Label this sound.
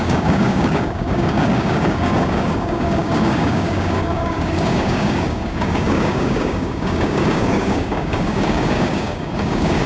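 freight train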